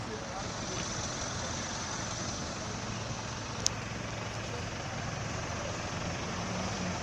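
Steady street noise with the low hum of minibus engines running along a line of parked maxi taxis, and one sharp click about three and a half seconds in.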